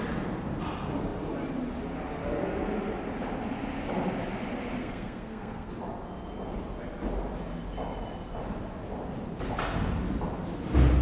berlin, donaustraße: rathaus neukölln, bürgeramt, gang - the city, the country & me: neukölln townhall, citizen centre, hallway
the city, the country & me: february 18, 2013